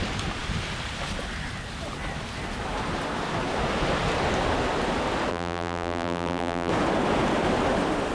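Sea surf washing on the shore, with wind buffeting the microphone; the rush swells louder midway and eases near the end.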